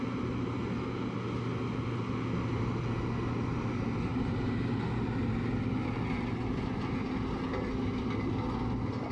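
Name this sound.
road roller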